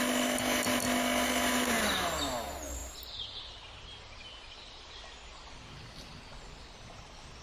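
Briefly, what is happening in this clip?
Electric hand mixer whisking whipping cream in a glass bowl.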